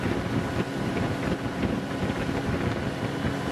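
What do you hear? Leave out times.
Honda Gold Wing GL1800's flat-six engine running steadily at cruising speed, under heavy wind rush on the microphone and road noise.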